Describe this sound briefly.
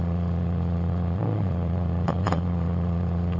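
2005 Subaru WRX's turbocharged flat-four heard at the tailpipe through a catless 3-inch downpipe and cat-back exhaust, running at a steady cruise: a steady, deep exhaust drone that holds nearly the same pitch throughout.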